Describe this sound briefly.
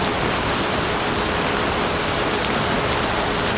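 Steady, even rain falling, with a single steady tone held underneath it.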